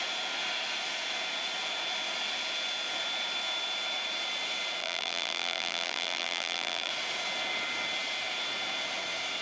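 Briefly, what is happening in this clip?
Boeing 727's Pratt & Whitney JT8D jet engines idling with a steady high whine and rush of air.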